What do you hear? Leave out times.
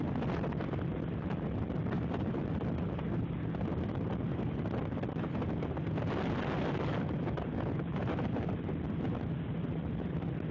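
Heavy wind buffeting the microphone, loud and unbroken, over a steady low engine drone.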